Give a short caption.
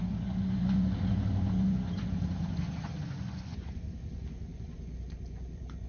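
Pickup truck engine running as it drives up, pulling a loaded car trailer, with a strong low hum.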